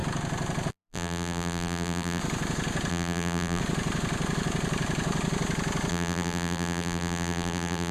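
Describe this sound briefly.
1930 Atlas Diesel type C2DKV monoblock air compressor running steadily, its diesel engine firing in an even rhythm.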